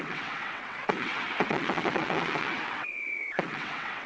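Aerial fireworks going off: a steady crackle punctuated by several sharp bangs. About three seconds in, a short whistle falls slightly in pitch and ends in another bang.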